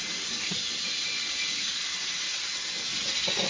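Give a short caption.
Steady hissing whir of a drill-driven dryer-vent cleaning brush turning inside a rigid galvanized metal vent pipe, with a couple of faint knocks.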